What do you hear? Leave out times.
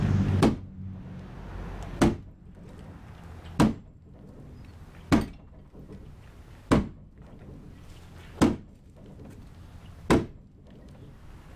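A long-handled lifting jack being worked to raise a wooden chicken coop.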